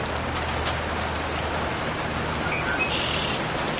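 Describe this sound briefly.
Steady rain falling.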